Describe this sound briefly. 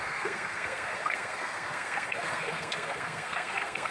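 Shallow rocky stream below a small waterfall: a steady rush of water with many small splashes as it runs over the stones.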